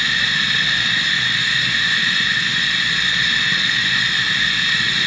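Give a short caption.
Steady background hiss with two constant high-pitched whining tones and a low rumble beneath, unchanging throughout.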